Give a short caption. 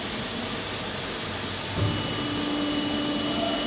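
EPS styrofoam pattern press running, a steady mechanical drone.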